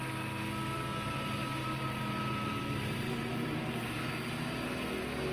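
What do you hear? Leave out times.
Electric-powered 1/8-scale Vario Westland Lynx Mk 8 model helicopter in flight: rotor and electric motor running steadily, with a thin high whine over a low drone.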